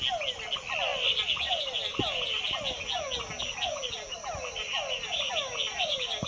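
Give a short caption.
A dense night chorus of frogs, many short falling calls overlapping one another with no break.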